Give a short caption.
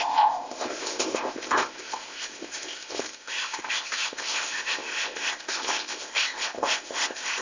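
Steel shovel scraping and chopping through sand-cement mortar on a concrete floor: a continuous run of gritty scrapes and clinks.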